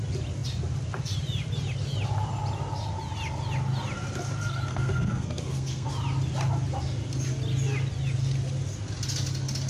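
Chickens clucking in the background, with many short falling chirps throughout, over a steady low hum. A single sharp knock about four and a half seconds in.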